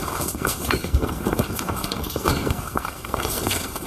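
Metal wire hooks of the canopy's tie bands clicking and clinking against the steel frame pole as they are hooked on, a few sharp clicks about a second and a half apart.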